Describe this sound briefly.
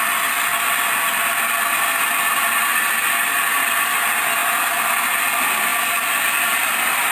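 A1 Peppercorn Pacific steam locomotive Tornado giving off a steady hiss of steam as it stands and begins to edge away, with no distinct exhaust beats.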